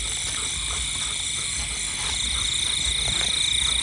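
Night chorus of insects and frogs calling after rain: several layers of steady, high-pitched trilling, with one trill growing louder about two seconds in.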